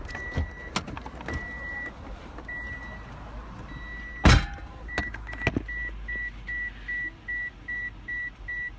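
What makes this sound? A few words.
car chime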